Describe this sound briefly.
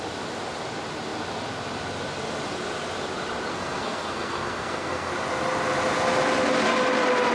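SS8 electric locomotive and its 25T passenger coaches passing at speed, with the rumble and clatter of wheels on rail.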